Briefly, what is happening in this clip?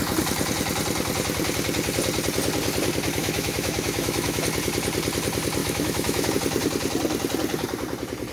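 Dongfeng diesel engine running steadily under load, driving a mini stone crusher and its conveyor belt.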